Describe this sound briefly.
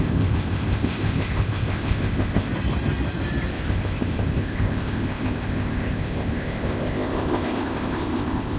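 Freight cars of a CSX mixed freight train rolling past close by: a steady rumble and clatter of steel wheels on the rails.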